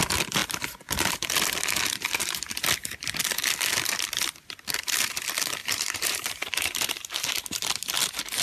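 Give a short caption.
Thin clear plastic bag crinkling and rustling as a small plastic figure is worked out of it by hand, in two long stretches with a quieter gap between.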